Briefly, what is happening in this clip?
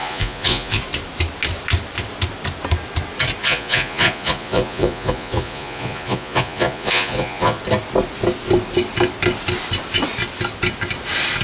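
Fingers tapping and clicking on the metal body of a KitchenAid Ultra Power stand mixer, with the mixer switched off.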